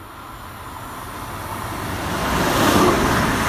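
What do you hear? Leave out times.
BLS electric multiple unit running through the station at speed: a rising rumble and rail noise as it approaches.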